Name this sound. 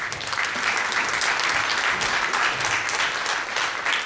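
applause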